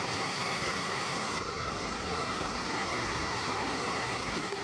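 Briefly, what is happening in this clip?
Onboard sound of a rental go-kart's Honda 270 cc four-stroke engine running hard, its pitch rising and falling through the corners.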